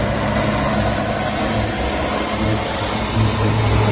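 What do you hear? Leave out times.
High-pressure water cleaner running steadily: a constant machine hum under the hiss of the spray jet working along a brick wall.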